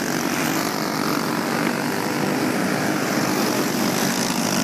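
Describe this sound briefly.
A pack of racing karts with stock Briggs & Stratton Animal single-cylinder four-stroke engines, running flat out together at racing speed. It is a continuous, loud buzz of several engines at once, the pitch wavering up and down as karts pass and lift for the turns.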